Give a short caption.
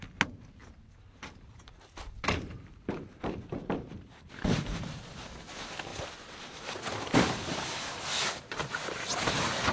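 Objects being handled: a long run of separate small clicks, taps and knocks with short pauses between.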